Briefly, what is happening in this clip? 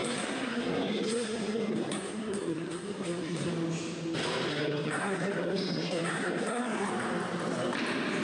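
Table tennis rallies: the ball clicks off rubber paddles and the table over and over, with pauses between points. Voices of other people talk steadily in the background of the large hall.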